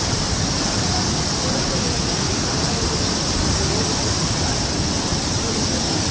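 A river in flood, its muddy floodwater rushing past in a steady, unbroken rush.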